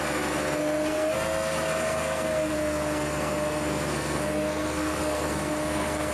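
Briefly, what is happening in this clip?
DOLL Tree Trimmer truck-mounted felling crane running steadily as it works, its engine and hydraulics giving a steady whine whose pitch shifts slightly a few times as the boom moves.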